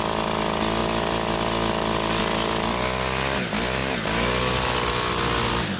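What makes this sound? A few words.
string trimmer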